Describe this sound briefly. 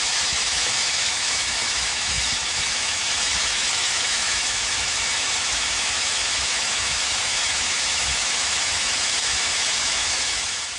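Julienned burdock root and carrot sizzling in a frying pan as they are stir-fried with chopsticks.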